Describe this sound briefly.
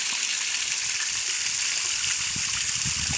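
Garden hose spraying water into a muddy wallow over wild boars, a steady hiss of running water.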